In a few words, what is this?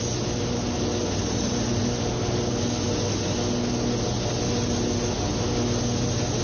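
spray gun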